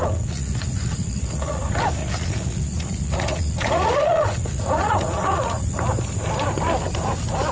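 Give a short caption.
The RC crawler's electric motor and drivetrain whine as it crawls over wet rocks, the pitch rising and falling with the throttle.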